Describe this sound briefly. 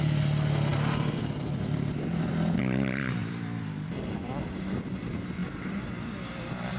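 Dirt bike engines running and revving as the bikes ride past, their pitch rising and falling.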